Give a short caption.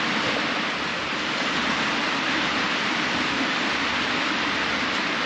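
Steady hiss of small surf washing up on a flat sandy beach, even and unbroken.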